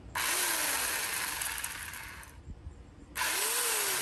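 Sun Joe SWJ807E 8-amp electric chainsaw run twice in short trigger pulls, about three seconds apart. Each time the motor and chain whir up suddenly, then wind down in pitch and level as the trigger is let go.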